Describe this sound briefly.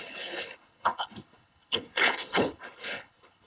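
A chisel worked by hand, without a mallet, in a mortice: steel scraping and clicking against the wood in short, irregular strokes as waste is pared from the walls.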